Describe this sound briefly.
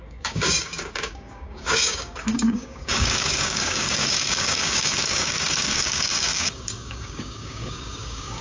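Kitchen tap running into a steel sink over dried white beans, with several sharp clinks and knocks of the beans and a steel pot being handled.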